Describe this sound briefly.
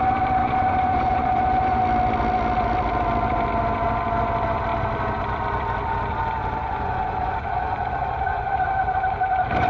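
Honda Shadow's V-twin engine running steadily while riding, heard from a camera at the front of the bike.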